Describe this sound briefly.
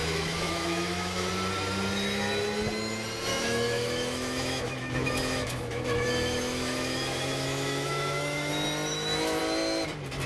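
Porsche 911 GT3 Cup race car's flat-six engine heard from inside the cockpit.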